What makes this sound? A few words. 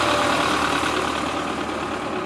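tractor engine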